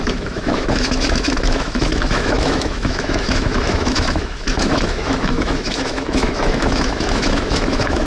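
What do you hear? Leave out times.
Mountain bike riding over a loose, rocky trail: tyres rolling and knocking on rocks and the bike rattling, with many sharp knocks throughout.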